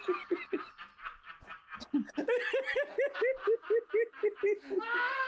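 People laughing at a joke's punchline. From about halfway through, one laugh settles into an even run of short 'ha-ha' pulses, about five a second.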